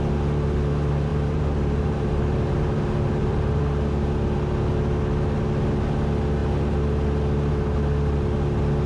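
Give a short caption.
Cessna 172's piston engine and propeller droning steadily in flight, heard from the cockpit.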